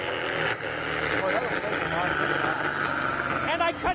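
Rotorazer Platinum compact circular saw running under load as it rips a strip off a wooden board along its parallel guide: a steady, high motor whine with the blade cutting through the wood.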